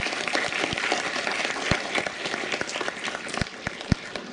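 Audience applause: many hands clapping together in a dense patter that thins out and fades near the end.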